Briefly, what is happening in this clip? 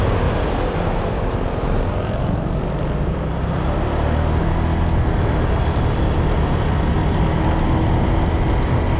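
Motorbike engine running steadily under way, its pitch shifting a little as it climbs, with wind rushing over the microphone.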